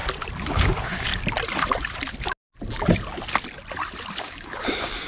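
Kayak paddle strokes dipping and splashing in the water, with water dripping off the blade. The sound cuts out completely for a moment about halfway through.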